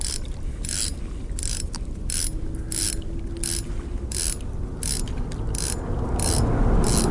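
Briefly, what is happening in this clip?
Spinning reel clicking like a ratchet.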